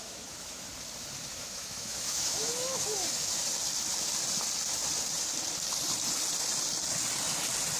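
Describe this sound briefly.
Water gushing from the outlet of a plastic siphon pipe and splashing into a stream.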